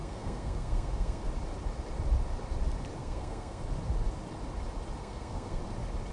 New Forest, Minstead, UK - 036 Wind
Lyndhurst, UK, February 2017